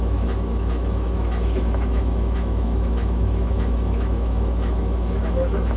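Steady hum with a constant high-pitched whine from the nebulizer equipment running, sending medicated mist for a cat's inhalation therapy.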